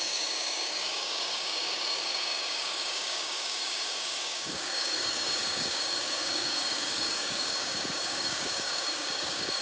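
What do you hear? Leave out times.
CAT DG651 60-volt brushless handheld leaf blower running steadily at speed 3 with its trigger held on: a steady rush of air with a thin high fan whine.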